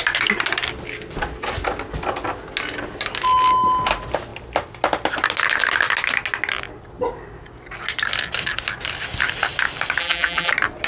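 Three bursts of rapid rattling, crinkling clicks from materials being handled, with a single short beep about three and a half seconds in.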